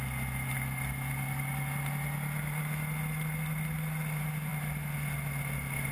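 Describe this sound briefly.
Onboard engine sound of a road vehicle cruising at an easy pace.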